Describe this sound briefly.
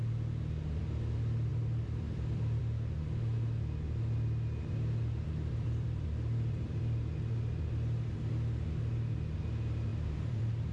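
Twin piston engines and propellers of a Beechcraft Baron B55 droning steadily inside the cockpit on final approach to landing. The low drone carries a rhythmic throb.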